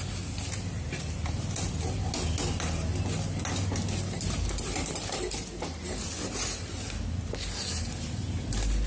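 A spatula scraping and knocking irregularly against a pan while stirring a thick, dough-like mixture of milk, sugar and flour, over a steady low hum.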